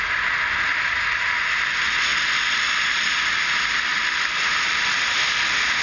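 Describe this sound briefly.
Freefall wind rushing steadily over a skydiver's camera microphone.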